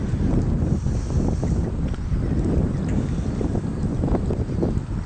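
Wind buffeting the microphone: a loud, irregular low rumble throughout.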